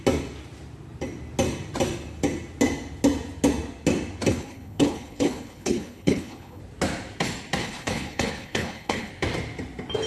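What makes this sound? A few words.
hammer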